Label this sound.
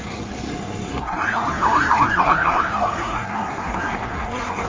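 siren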